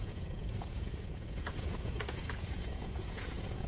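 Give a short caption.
Steady high-pitched chorus of night insects, over a low rumble with scattered faint clicks.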